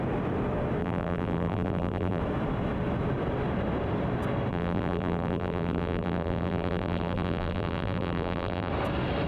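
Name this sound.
jet engine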